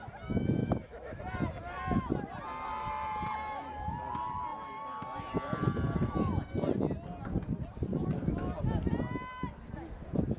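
Players on a soccer field shouting short calls to one another, over outdoor ground noise with low thumps. A long steady note of about four seconds sounds in the middle.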